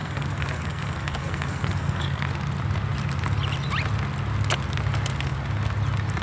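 Steady low rumble with scattered light crackles and ticks, and a few brief high bird chirps, about two seconds in, around four seconds and near seven seconds.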